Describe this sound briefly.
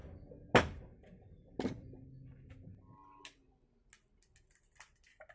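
Hand hammer striking red-hot bearing steel on a steel anvil, forging a knife blade.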